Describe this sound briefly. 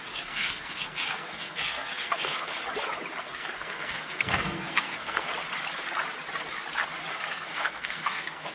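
Water sloshing, splashing and trickling around an elephant lying in a shallow bathing pool as it is washed by hand, with many short splashy strokes.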